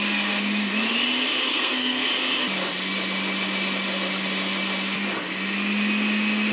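Electric countertop blender with a glass jar running, grinding onion, ginger, garlic, green chillies, coriander and mint with a little water into a fine paste. The motor's hum steps up in pitch about a second in, drops back, and rises again near the end.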